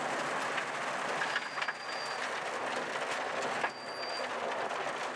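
Audi 80 quattro rally car heard from inside the cabin at speed on a gravel stage: the engine runs hard over a steady roar of tyres, and loose gravel clatters against the underbody. The sound dips briefly about three and a half seconds in, as the car slows for a tight turn.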